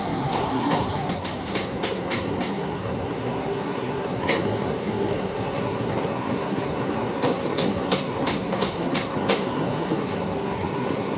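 Gas torch burning with a steady hiss. Two runs of light sharp taps, about three a second, come through it, from about half a second in and again from about seven and a half seconds in.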